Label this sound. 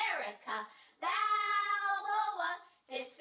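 singing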